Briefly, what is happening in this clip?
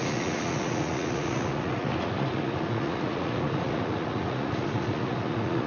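JR 113 series electric train moving along the station platform with loud, steady running noise and a steady hum.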